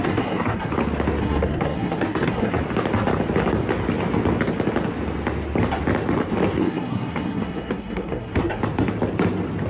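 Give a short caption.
Aerial fireworks display: firework shells bursting with repeated sharp bangs.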